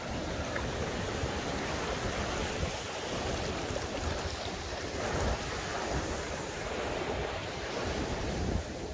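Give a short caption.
Ocean surf washing up a sandy beach: a broad rush of breaking waves and foam that swells and eases several times.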